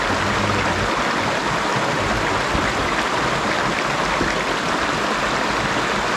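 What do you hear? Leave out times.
Mountain stream running over rocks and a small waterfall spilling into a pool: a steady, even rush of water.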